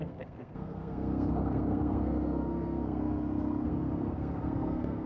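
Suzuki Gixxer's single-cylinder engine running while the motorcycle is ridden, with wind and road noise. The engine note grows louder about a second in, holds steady, then eases slightly past the middle.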